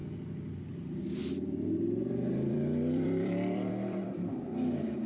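Modified older car's engine accelerating past, its note rising to a peak and then dropping away about three and a half seconds in.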